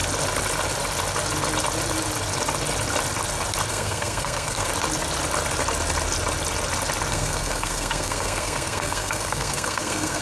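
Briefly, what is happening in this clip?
Curry masala of onions, spices and milk cooking in a pot with a faint, steady sizzle and bubble, broken by a couple of light clicks.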